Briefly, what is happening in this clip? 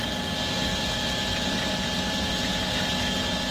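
Steady running of powder coating booth equipment, with several steady hum tones.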